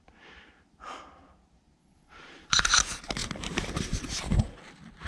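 A few soft, heavy breaths from a climber. From about two and a half seconds in, much louder rubbing, scraping and knocking of the camera being handled right against the microphone.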